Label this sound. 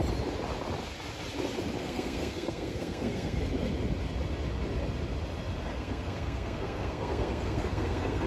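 freight train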